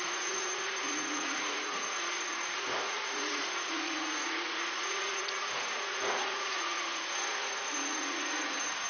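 A steady, loud rushing noise with a thin high whine, like a running motor or fan, with a faint simple tune of short held notes going on underneath.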